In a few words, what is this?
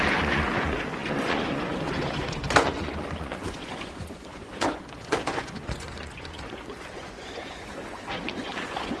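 water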